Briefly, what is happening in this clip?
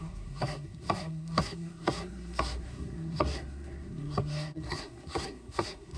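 Kitchen knife slicing a peeled raw potato on a cutting board, each cut ending in a knock of the blade on the board.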